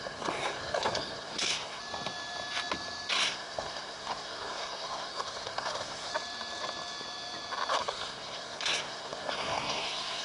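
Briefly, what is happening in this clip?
Traxxas Rustler's Castle 2200kV brushless motor whining steadily as the RC car runs down the road, slowly fading.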